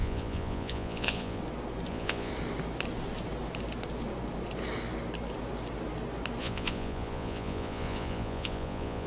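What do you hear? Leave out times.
Soft squishing of whipped cream pressed through a piping bag's metal tip, with many scattered light clicks and taps of the tip and metal flower nail being handled, over a steady low hum.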